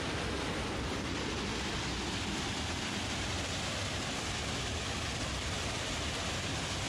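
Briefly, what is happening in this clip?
Small waterfall rushing and splashing over rocks, heard close up as a steady, loud rush of water.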